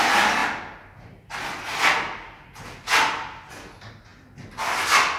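Notched steel trowel scraping cement tile adhesive across a wall: four rasping strokes, about a second and a half apart.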